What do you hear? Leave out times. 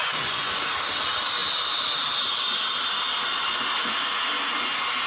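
Model railway trains running on the layout.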